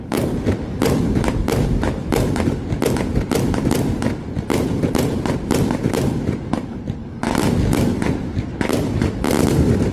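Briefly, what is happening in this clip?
Fireworks display.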